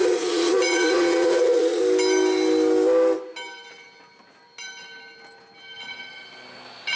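Steam locomotive #40's chime whistle sounds one long blast as a chord of several tones, its pitch wavering slightly, and cuts off about three and a half seconds in.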